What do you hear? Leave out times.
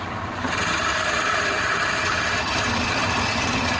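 A hand chisel scraping and cutting a spinning wooden spindle on a lathe, a continuous rasping that swells and eases as the tool is worked along the piece, over a steady low hum from the running lathe.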